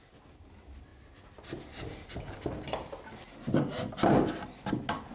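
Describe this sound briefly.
Wooden workbench-base parts being handled and fitted together: irregular knocks and clunks of wood on wood.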